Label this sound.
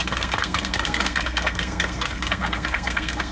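clicking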